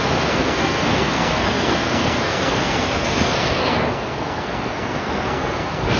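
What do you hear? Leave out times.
Hailstorm: hail and rain pelting down in a loud, steady wash of noise.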